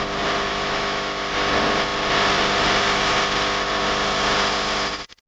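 Steady hiss with a faint, even hum, cutting out abruptly about five seconds in.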